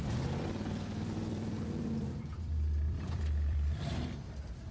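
Off-road 4x4's engine heard from inside the cab, revving up and down as it drives over rough ground, then a loud low rumble about three seconds in, with a few knocks around four seconds in.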